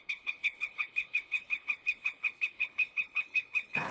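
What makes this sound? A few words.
stream water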